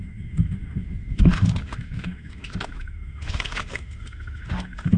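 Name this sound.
water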